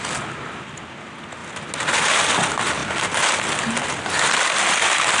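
Crackling and crunching of dry leaf litter and soil being disturbed, louder from about two seconds in.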